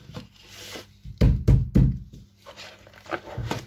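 A large hardback book handled on a wooden table with gloved hands: paper rustling, then three sharp knocks in quick succession about one and a half seconds in, and lighter clicks and rustles near the end.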